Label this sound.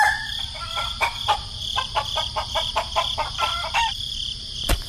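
rooster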